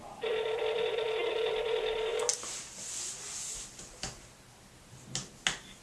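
Telephone ringback tone: one steady ring about two seconds long while a call waits to be answered, followed by a few sharp clicks.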